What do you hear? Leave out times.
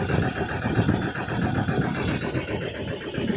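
Engine of a 10.5 hp Sanedo three-wheel mini tractor running steadily at idle, heard close up.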